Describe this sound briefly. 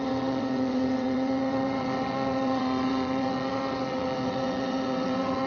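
Snowmobile engine running at high revs through deep powder.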